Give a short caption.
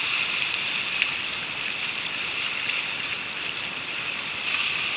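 Rain-swollen river water rushing and churning through small rapids around a kayak at water level.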